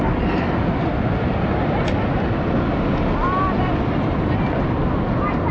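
Steady rushing of wind buffeting the microphone, mixed with breaking surf on the beach.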